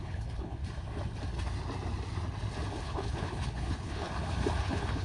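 Wind buffeting the microphone outdoors: a steady low rumble with a faint hiss above it, and a single sharp click just before the end.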